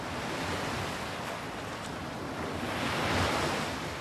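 A steady rushing noise that swells about three and a half seconds in, then fades out.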